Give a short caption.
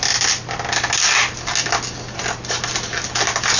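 Plastic packaging of a flashlight being handled and worked open, giving a quick irregular run of crinkles and sharp clicks.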